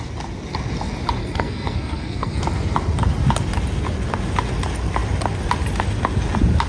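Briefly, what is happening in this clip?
Horse hooves clip-clopping on a paved road as a horse-drawn carriage goes by, a steady run of sharp hoof strikes.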